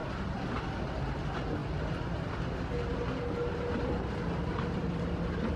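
Steady rain falling on the roof of a goat house: a constant rushing hiss with a few scattered sharp ticks.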